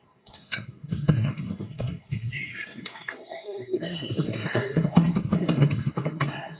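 Computer keyboard typing: a quick run of keystrokes for several seconds, stopping near the end.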